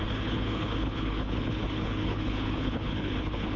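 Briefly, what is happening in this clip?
Adventure motorcycle riding at speed: engine running under steady wind noise.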